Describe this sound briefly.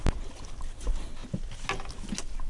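Handling noises on a small fishing boat while a caught fish is unhooked.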